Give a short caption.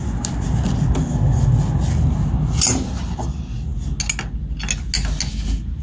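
Sharp metal clinks and clicks of steel collet wrenches against the router's collet nut and bit as the bit is swapped and the nut tightened.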